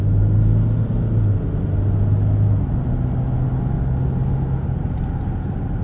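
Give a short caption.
Interior sound of a Land Rover Discovery's 3.0-litre turbodiesel V6 pulling hard under full-throttle acceleration through its eight-speed automatic, heard in the cabin over steady road and tyre rumble.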